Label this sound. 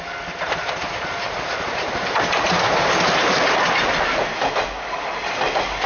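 steam locomotive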